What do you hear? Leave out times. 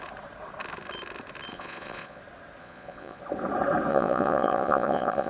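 Scuba diver breathing through a regulator underwater: a hissing inhale.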